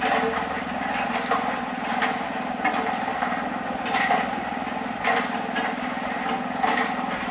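A small electric water pump motor hums steadily, driving the water out of the model hand pump's spout. A few brief clicks sound over the hum.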